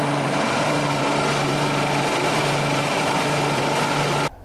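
Boat's outboard motor running steadily at speed, with wind and rushing water from the hull and wake; the sound cuts off abruptly near the end.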